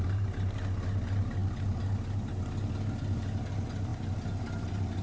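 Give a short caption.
The 1953 Studebaker Commander's V8 idling steadily.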